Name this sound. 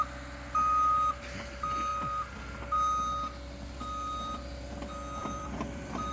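excavator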